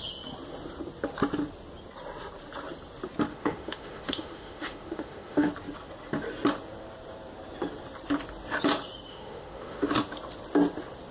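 Intake manifold of a BMW 320d (E46) diesel being rocked loose and lifted off the engine by hand: irregular clicks, knocks and rattles of the manifold against the engine. The two loudest knocks come about eight and a half and ten and a half seconds in.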